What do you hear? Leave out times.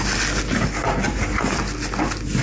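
Cardboard box flaps being opened and hands rustling the bubble wrap packed inside, a run of irregular crinkles, rustles and soft taps.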